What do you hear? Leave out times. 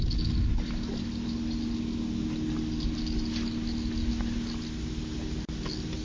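A steady low engine drone runs throughout.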